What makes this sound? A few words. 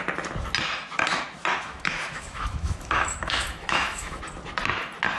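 hockey stick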